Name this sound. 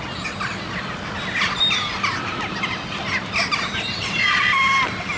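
bird flock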